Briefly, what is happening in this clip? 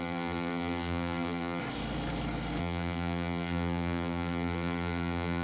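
Milling machine switched on and running.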